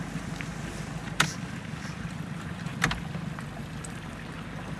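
Outboard motor of a small inflatable boat running steadily with a low hum. Two sharp clicks stand out, about one and a half seconds in and again about three seconds in.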